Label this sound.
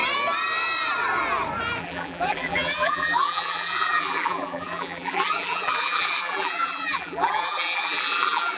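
children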